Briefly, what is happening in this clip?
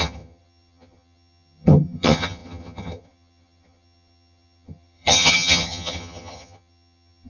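Glass bottles dropped one at a time into a glass recycling bottle bank, heard from inside the bin. Each one breaks against the glass already inside.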